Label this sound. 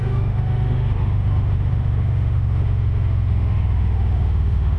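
motorcycle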